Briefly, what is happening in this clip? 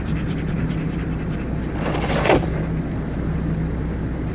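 Graphite pencil scratching back and forth on paper, shading over and over with firm pressure to darken the boxes of a value scale.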